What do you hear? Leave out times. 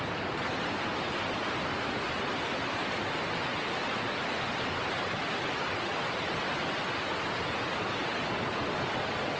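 Steady rush of a passenger train running at speed, picked up by a camera mounted on the outside of a carriage: wind on the microphone and the running noise of the wheels on the rails merge into one even hiss with no clear rhythm.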